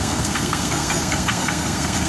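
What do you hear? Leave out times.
Claas Avero 240 combine harvester's diesel engine and threshing machinery running steadily, with a held whine through the first part.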